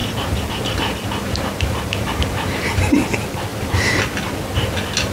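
A cat panting, faint rapid short breaths in and out, out of breath and unable to slow its breathing. A single brief click about halfway through.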